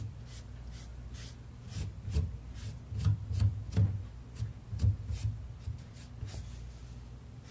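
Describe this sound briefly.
Cloth rag rubbing excess dark furniture wax off a painted wooden dresser: faint, quick scuffing strokes.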